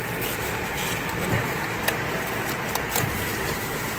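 Low, steady rumble of a car heard from inside its cabin, with a few faint clicks.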